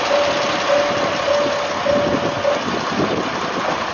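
JR Kyushu diesel railcar running as it moves along the station platform, its engine noise steady. Over it an evenly repeating beeping tone sounds roughly once every 0.7 s and stops about two-thirds of the way through.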